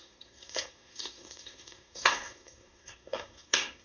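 Close-miked eating sounds: chewing and crunching chicken curry on the bone, in irregular crackly bites, loudest about halfway through and twice near the end.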